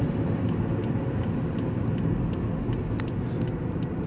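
Road and engine noise inside a moving car on a highway: a steady low rumble, with faint regular ticks about three a second.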